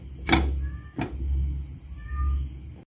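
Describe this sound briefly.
Crickets chirping in a steady, rapid pulse over an uneven low rumble.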